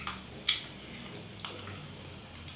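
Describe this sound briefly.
A metal spoon scraping and clicking against the inside of a small dessert cup.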